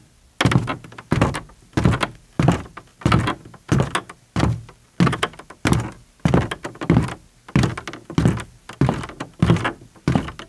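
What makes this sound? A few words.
percussion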